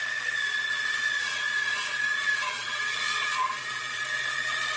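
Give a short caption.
Bandsaw running and resawing a wood block into thin 3/8-inch laminates. It is a steady machine whine over a low hum, and its pitch wavers slightly as the blade works through the cut.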